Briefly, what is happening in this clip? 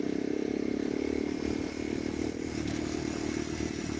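Motorcycle engine running steadily.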